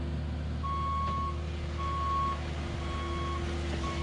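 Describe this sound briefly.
Diesel engine and hydraulics of a compact construction machine running at steady high revs.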